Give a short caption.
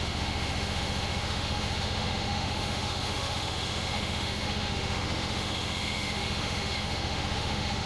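Band sawmill running with a steady drone as its blade saws lengthwise through a durian log, taking off a slab.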